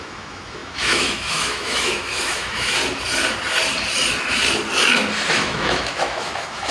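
Pencil scribbling back and forth across a wooden board: a quick, even scratching of about three strokes a second, starting about a second in. A few light clicks follow near the end.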